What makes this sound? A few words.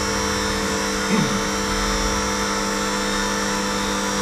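car lift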